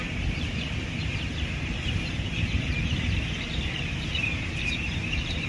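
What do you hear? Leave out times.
Many birds chattering and chirping at once in a dense, unbroken chorus, over a steady low rumble.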